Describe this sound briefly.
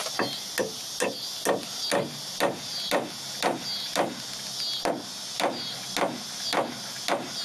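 Claw hammer driving nails into a wooden frame.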